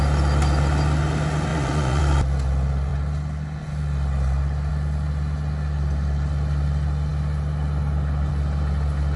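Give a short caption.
Heavy diesel engine of construction machinery running steadily with a low, even hum.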